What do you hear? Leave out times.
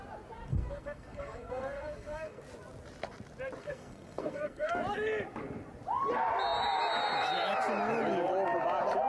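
Spectators in the stands of a lacrosse game chattering.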